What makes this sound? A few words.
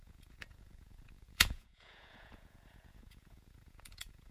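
shotgun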